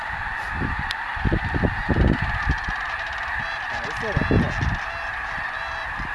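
A huge flock of snow geese calling in flight, a dense unbroken chorus of honking. Low gusts of wind noise hit the microphone near the start, about one and a half to two and a half seconds in and again about four and a half seconds in.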